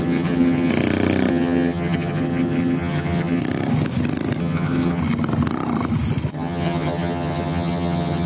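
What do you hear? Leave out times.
Motorcycle engine running steadily at road speed.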